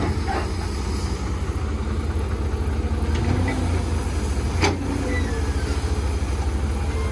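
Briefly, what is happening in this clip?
Excavator's diesel engine running with a steady low drone, with squeaks and creaks and a few sharp metal clunks from the working machine.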